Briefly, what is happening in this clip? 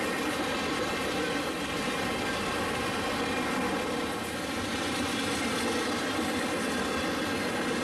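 Florida East Coast Railway freight cars rolling past at speed: a steady, loud rumble and rattle of steel wheels on the rails, with steady ringing tones mixed in.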